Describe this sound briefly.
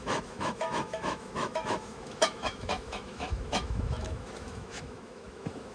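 Honeybees humming steadily around an opened Langstroth hive, with scattered clicks, knocks and scrapes as the hive lid and wooden boxes are handled.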